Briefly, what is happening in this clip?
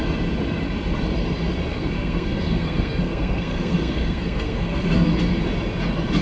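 CSX freight train of open-top hopper cars rolling past at a crossing: a steady rumble and clatter of steel wheels on the rails, with a faint high ringing throughout.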